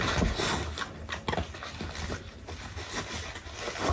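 A Lagotto Romagnolo dog chewing and tearing at a treat package wrapped in paper and foil: faint crinkling and rustling with scattered small clicks, and a couple of duller knocks, one about half a second in and one near the end.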